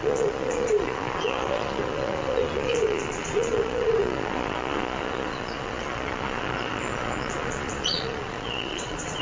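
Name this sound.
bird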